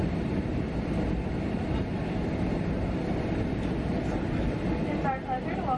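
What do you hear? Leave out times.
Cabin noise of a Boeing 777 on its landing rollout: a loud, steady rumble of the GE90 engines and the wheels on the runway.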